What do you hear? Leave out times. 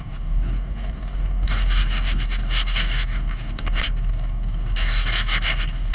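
Low steady rumble of a car idling, heard inside the cabin.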